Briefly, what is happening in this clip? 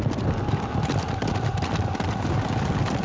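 Hooves of many horses galloping in a cavalry charge, a dense clatter and rumble, with a steady held tone over it.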